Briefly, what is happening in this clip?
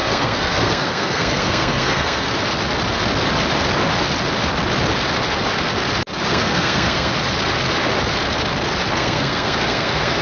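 Steady rushing noise of wind buffeting the microphone together with the road noise of a vehicle driving at speed.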